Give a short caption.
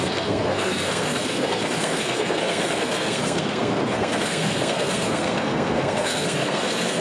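Freight cars of a long mixed freight train rolling past close by: a loud, steady rumble of steel wheels on rail.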